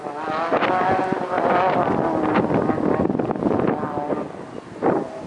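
Off-road race truck engine revving hard under load as it climbs a dirt hill, its pitch rising and falling. Wind buffets the microphone.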